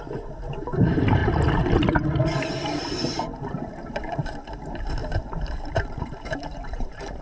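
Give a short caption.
Scuba diver breathing through a regulator underwater.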